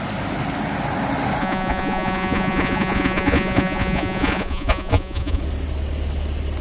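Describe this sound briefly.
Heavy Volvo lorry driving past on a wet road, its engine and tyre noise building as it comes close.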